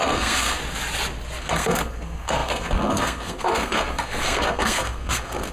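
White foam packing insert being worked loose and pulled out of a cardboard box: irregular scraping, squeaking and rustling as foam rubs on cardboard, with a dull knock about two and a half seconds in.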